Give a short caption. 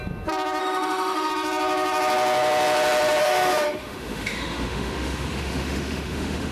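A BNSF diesel freight train's air horn sounds in several blasts as the train approaches.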